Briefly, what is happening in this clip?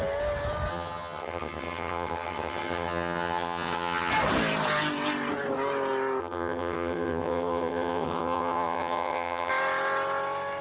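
Lamborghini Murciélago LP670-4 SV's V12 idling.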